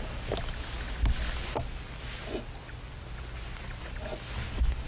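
A few sharp knocks and clinks as rifle magazines and cartridges are handled in a wooden box, the loudest about a second and three quarters in, over a steady high chirring of insects.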